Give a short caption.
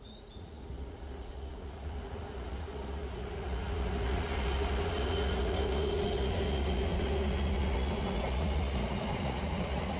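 Freight train passing on the main line.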